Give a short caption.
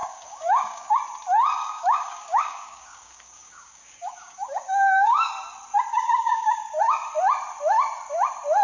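Gibbon calling.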